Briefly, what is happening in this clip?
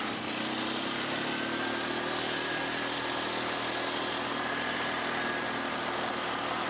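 ATV engine running steadily while riding along a gravel trail.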